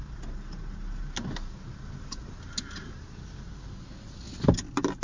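Car rolling slowly as it pulls up, with a low rumble that fades out about halfway through as the car comes to a stop. A few light clicks follow, then a short run of louder clicks and knocks near the end.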